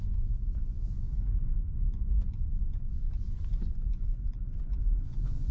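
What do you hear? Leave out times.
Mitsubishi ASX II's 1.3-litre four-cylinder petrol engine heard from inside the cabin under a steady road and tyre rumble.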